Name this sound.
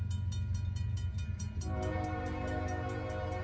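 train horn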